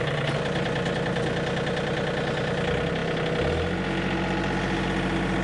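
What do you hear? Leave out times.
John Deere 3320 compact tractor's three-cylinder diesel engine running steadily as the tractor drives and pushes snow with its front loader bucket.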